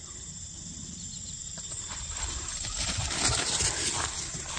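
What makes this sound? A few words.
footsteps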